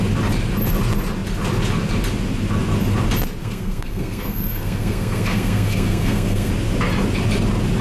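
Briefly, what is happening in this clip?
1993 Tepper diagonal traction glass elevator car travelling along its inclined rails, heard from inside the car: a steady low hum with scattered clicks and knocks.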